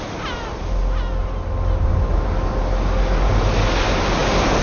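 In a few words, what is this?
ocean surf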